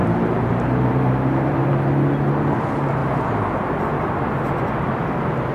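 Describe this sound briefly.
Steady hum of distant city traffic.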